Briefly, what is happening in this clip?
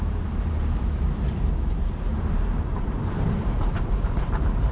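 BMW Z4 convertible's engine running under steady load, with road and wind noise.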